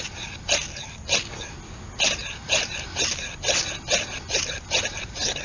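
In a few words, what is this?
ferro rod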